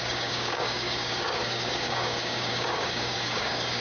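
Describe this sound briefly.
Vertical milling machine running, its cutter milling a shaft of tough chrome hydraulic-cylinder rod.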